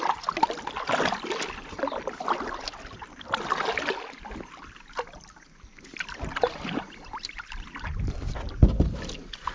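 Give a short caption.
A double-bladed kayak paddle dipping and pulling through calm water, with irregular splashes and drips at each stroke. A few dull thumps are heard through the plastic hull of the sit-on-top kayak.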